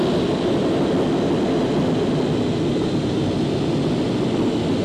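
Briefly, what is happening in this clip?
Automatic car wash gantry's drying blowers running over the car, heard from inside the cabin.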